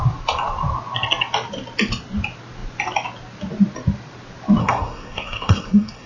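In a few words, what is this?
keyboard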